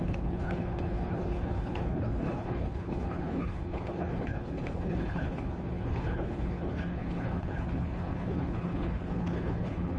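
JR Sanyo Main Line train running at speed, heard from inside the carriage: a steady rumble of wheels on the rails with a constant low hum and scattered light clicks.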